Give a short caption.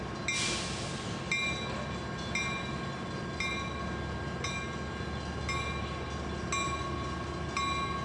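Departing Coaster push-pull commuter train.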